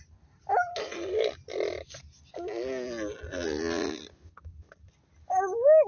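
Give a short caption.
A young child making wordless crying sounds: a few short breathy bursts.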